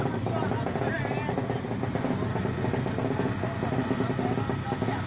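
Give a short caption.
Portable petrol generator running at a steady speed.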